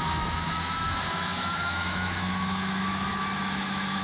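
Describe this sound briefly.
ScotRail Class 158 diesel multiple unit moving along the platform under power. Its underfloor diesel engines run steadily, and a whine rises slowly in pitch as the train gathers speed.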